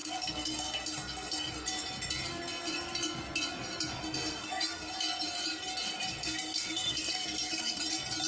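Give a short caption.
Many large cowbells ringing together in a dense, continuous clanging, kept up without pause.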